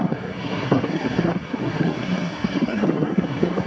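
PKP Intercity passenger coaches rolling past the platform: steady rolling noise of a long passenger train's wheels on the rails.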